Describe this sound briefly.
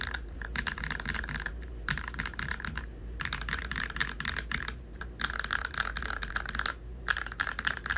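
Fast typing on an NK65 Entry Edition mechanical keyboard with Creampaca switches and Akko Neon double-shot keycaps.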